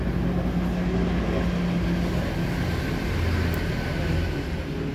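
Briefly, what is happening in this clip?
A steady low engine-like hum with a few low pitched lines that shift slightly.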